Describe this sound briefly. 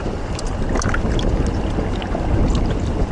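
Wind rumbling on the microphone over shallow water lapping among tide-pool rocks, with a few faint clicks.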